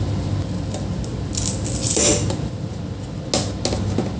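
A laptop LCD panel being handled and pressed into its lid by hand: a few light clicks and rustles, the loudest about two seconds in, over a faint low hum.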